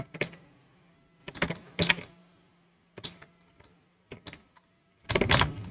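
Scattered clicks of a computer keyboard and mouse, coming singly and in short clusters, with the loudest cluster near the end.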